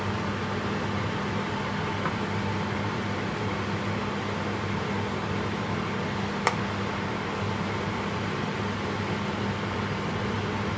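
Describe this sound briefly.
Steady hum of a running fan with a low drone underneath, and a few light clicks of a metal spoon against a stainless-steel pot.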